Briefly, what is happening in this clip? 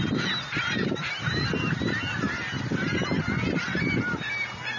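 A flock of gulls calling all the time, with many short, overlapping cries. Under them are irregular low thumping rumbles.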